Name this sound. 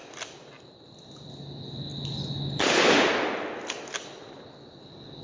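shotgun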